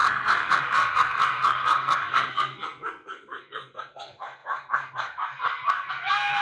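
Model steam locomotive's sound decoder chuffing in a steady quick rhythm, several chuffs a second, then sounding a chime whistle of several tones together from about six seconds in.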